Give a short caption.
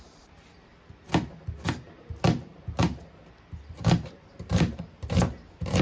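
Kitchen knife chopping an onion on a cutting board: about twenty sharp chops, each a knock of the blade against the board, unevenly spaced with short pauses.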